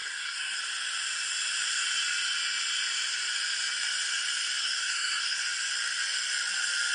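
Handheld angle grinder cutting steel, running steadily under load. The metal is being trimmed so the belt can clear.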